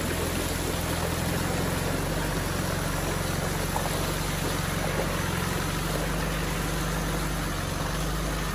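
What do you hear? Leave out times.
A Land Rover Discovery's 300Tdi turbodiesel runs at low revs, heard fairly quietly.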